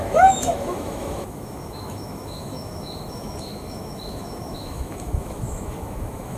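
Border collie giving two short high barks about half a second apart, followed by a small bird repeating a high two-note chirp about twice a second in the background.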